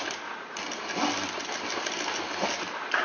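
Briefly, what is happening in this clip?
JUKI industrial sewing machine stitching in two short runs, the needle and motor giving a steady whine.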